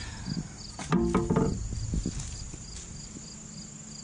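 Crickets chirping in a steady, rapid pulse. About a second in there is a brief pitched sound, and a few soft scrapes of a shovel digging into loose soil and grass thatch follow.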